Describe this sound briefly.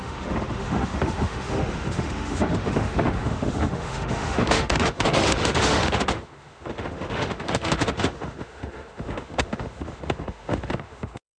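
Wind buffeting a phone microphone in an open-top convertible at freeway speed, mixed with road noise.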